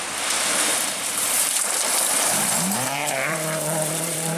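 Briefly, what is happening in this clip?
Rally cars at full throttle on gravel stages, one after another, beginning with a Mitsubishi Lancer Evolution. Engine pitch climbs high through the gears and drops when the driver lifts, over the hiss of tyres on loose gravel.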